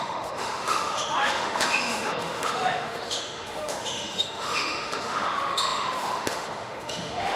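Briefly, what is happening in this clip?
Pickleball rally.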